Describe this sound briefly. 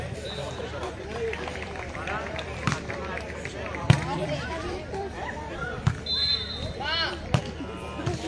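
A volleyball being struck by hands during a beach volleyball rally.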